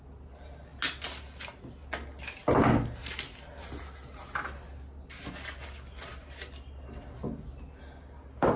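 Silk hydrangea stems being trimmed and handled with wire cutters: a sharp snip, a heavier knock against the wooden table a couple of seconds later, then light clicks and rustles of the stiff stems and fabric leaves, with a louder pair of clicks near the end.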